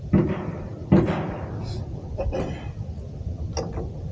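Two sharp knocks about a second apart, followed by a few fainter clicks, from a hand grip being worked onto a motorcycle handlebar.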